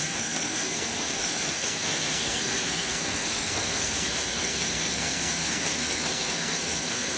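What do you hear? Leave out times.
Large horizontal band sawmill running, its blade sawing lengthwise through a log: a loud, steady hiss of saw and machinery that stays even throughout.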